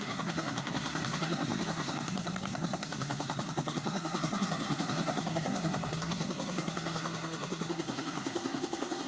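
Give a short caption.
Two-bladed helicopter flying overhead with a slung line, its rotor giving a fast, steady chopping beat over the turbine noise.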